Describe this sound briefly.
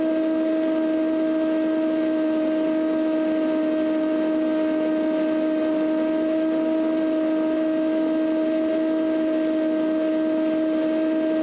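Cessna 172N in steady cruise flight, heard from a camera mounted outside under the wing: an unchanging drone of engine, propeller and rushing airflow, with a strong constant whistle-like tone running through it.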